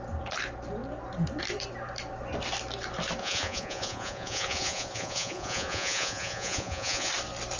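Takeout packaging handled by hand: a sealed plastic dipping-sauce cup's lid is peeled open, giving a string of short, sharp crinkles and tearing crackles, the loudest about half a second in and near the end.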